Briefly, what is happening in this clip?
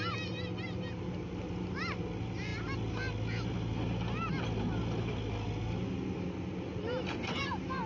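Caterpillar excavator's diesel engine running steadily, with children's high-pitched shouts and calls over it several times.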